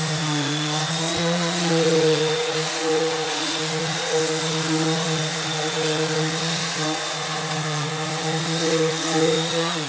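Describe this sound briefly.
DeWalt DWE6423 5-inch random orbit sander running at speed setting 6, sanding weathered deck boards with an 80-grit disc. A steady motor hum with a high whine, dipping slightly in pitch now and then under load.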